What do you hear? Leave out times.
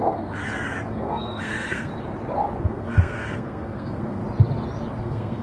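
A crow cawing.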